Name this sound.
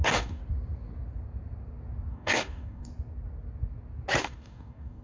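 airsoft gun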